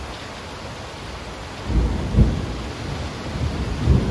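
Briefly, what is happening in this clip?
Steady rain during a thunderstorm.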